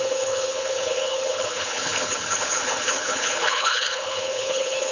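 Milling machine spindle running with a 9 mm drill boring into aluminum at 1200 RPM: a steady hum, with the cutting noise rising briefly about four seconds in.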